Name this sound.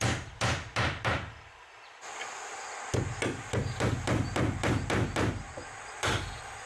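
hammer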